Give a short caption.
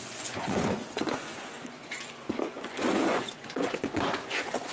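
Cardboard carton being opened and unpacked by hand: flaps pulled open and cardboard packing rustling, scraping and knocking in irregular bursts.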